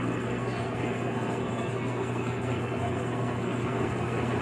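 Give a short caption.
Steady low hum with a hiss of background room noise, unchanging, with no distinct sound events.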